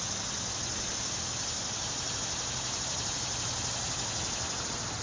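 A steady, high-pitched insect drone, with a low steady rumble beneath it.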